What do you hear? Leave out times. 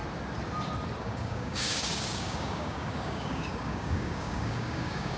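City street traffic running steadily.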